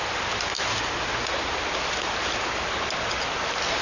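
Knife blade cutting into a wooden stick: a few faint, scattered clicks of the edge biting into the wood over a quiet background hiss.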